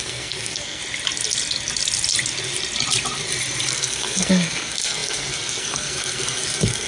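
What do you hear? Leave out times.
Tap water running in a steady stream into a ceramic bathroom sink and down the drain.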